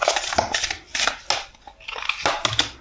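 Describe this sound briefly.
A tarot deck being handled and dealt by hand onto a table: an irregular run of crisp card snaps and slaps.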